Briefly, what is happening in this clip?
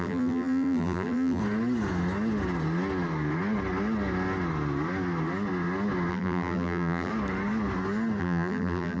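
Mountain snowmobile engine revving up and down again and again as the sled works through deep powder, heard close from the rider's seat.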